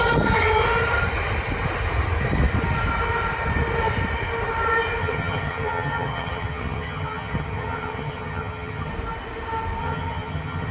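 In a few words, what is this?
freight train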